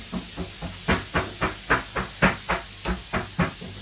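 A steady run of about fifteen sharp knocks, about four a second, some louder than others, stopping a little before the end.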